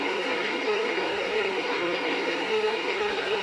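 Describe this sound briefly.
16K20 geared-head lathe running while turning a steel axle: a steady machine hum with a strong mid-pitched tone and a rasping cutting noise from the tool on the shaft.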